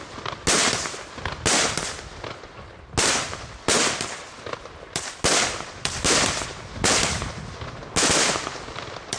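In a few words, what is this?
fireworks battery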